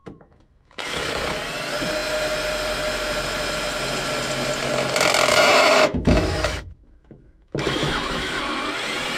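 Cordless drill driver driving screws into a wooden ceiling batten. One run of the motor lasts about six seconds and is loudest near its end, then after a short pause a second run lasts about two seconds.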